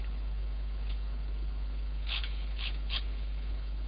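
Steady low electrical hum with a few short soft clicks, three of them close together a little past two seconds in, from a computer mouse being clicked while dragging a CAD sketch.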